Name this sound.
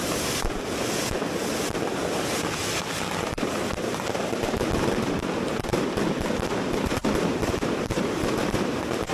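fireworks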